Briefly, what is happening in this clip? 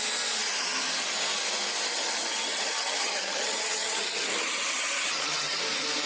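Handheld angle grinder cutting into a sheet-steel control panel, its abrasive disc screaming against the metal as it opens a cut-out for a relay.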